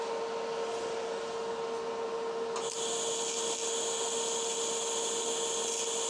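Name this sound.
welding arc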